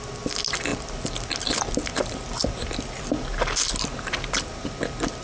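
Close-miked mouth chewing a piece of gaz, Persian pistachio nougat: an irregular run of sticky smacks and wet clicks, the loudest about three and a half seconds in.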